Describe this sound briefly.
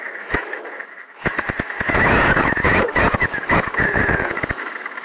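Traxxas Sledge RC monster truck driving over grass and pavement, heard from a camera mounted on the truck: its brushless electric motor and gears whine in repeated bursts of throttle, with many sharp knocks and rattles as the chassis bounces over the ground.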